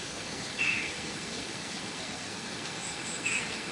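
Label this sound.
bird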